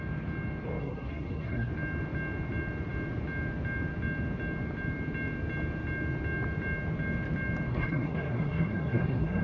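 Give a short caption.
Diesel-electric freight locomotives running as the train approaches.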